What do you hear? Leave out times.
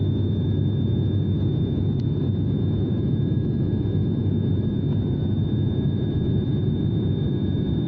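Cabin noise of a twin-engine turboprop airliner in flight: a steady low drone from the engines and propellers, with a constant thin high whine over it.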